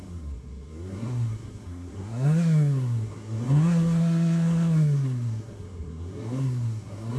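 Suzuki Swift's 1.2-litre four-cylinder engine revved in neutral while stopped, rising from idle and falling back several times: quick blips about one and a half and two and a half seconds in, a longer held rev in the middle, then two more quick blips near the end.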